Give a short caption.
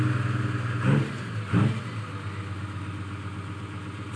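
Fuso dump truck's diesel engine idling.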